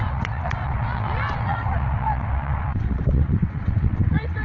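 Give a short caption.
Sideline sound of an outdoor soccer match.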